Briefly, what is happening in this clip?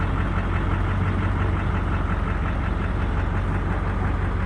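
Vehicle engine idling steadily, a constant low hum.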